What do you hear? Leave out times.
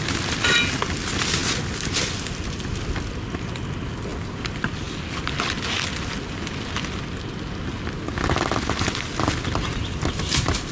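Dry grass, last year's leaves and twigs crackling and snapping under footsteps.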